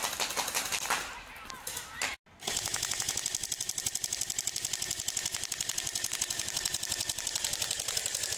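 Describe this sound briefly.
Jinming SCAR V2 battery-powered gel blaster firing on full auto.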